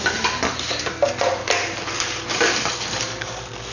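Black ABS plastic drain pipe and P-trap fittings handled and pushed together in a dry fit: irregular clicks and knocks of hard plastic on plastic.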